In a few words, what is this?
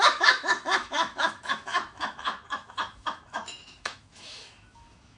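laughter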